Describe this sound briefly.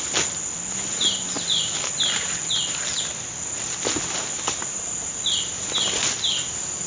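Forest insects keep up a steady high-pitched drone, with runs of two to four short falling chirps several times over. Footsteps crunch and snap through dry leaf litter and twigs in the undergrowth.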